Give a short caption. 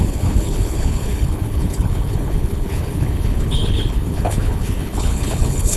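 Metal lathe running, its chuck spinning as a cutting tool turns a hardened steel manual-gearbox part, giving a steady mechanical rumble.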